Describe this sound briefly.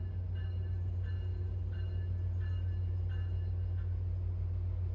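Tri-Rail diesel locomotive pulling into the station with a loud, steady low engine drone.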